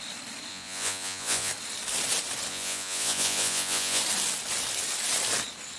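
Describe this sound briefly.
Insects calling.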